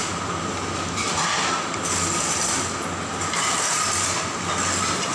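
Steady background din of an open-air eatery: a constant low hum under a wash of noise, swelling briefly about one and a half seconds in and again around four seconds.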